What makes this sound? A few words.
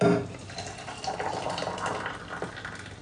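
kitchenware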